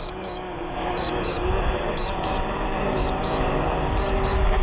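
Pairs of short high beeps about once a second from the DJI remote controller while the Mavic 2 Pro auto-lands. Under them the drone's propeller hum grows louder as it descends.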